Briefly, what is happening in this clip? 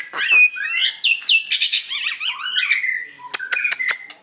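White-rumped shama (murai batu) singing in full voice: a run of loud, varied phrases of whistles, rapid trills and sharp clicking notes, broken by a few short pauses.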